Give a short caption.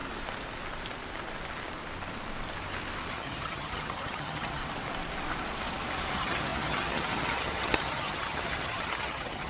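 Heavy rain falling steadily, an even hiss peppered with close, sharp drop impacts.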